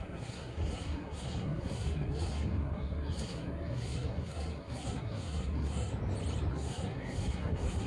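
Steady low rumble of room noise with a rhythmic high chirping repeating about three times a second.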